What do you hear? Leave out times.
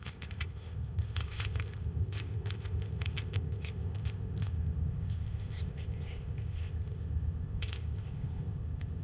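Drink-mix stick packet crinkling as it is handled and torn open, its powder poured into a plastic water bottle.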